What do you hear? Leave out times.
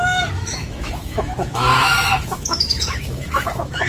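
Mixed flock of chickens, ducks and geese clucking and calling as they crowd around feed, with a few louder calls standing out in the first part and dense, overlapping clucking later on.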